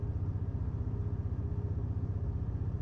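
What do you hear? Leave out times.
A class diesel locomotive running steadily, heard from inside its cab as a constant low engine drone.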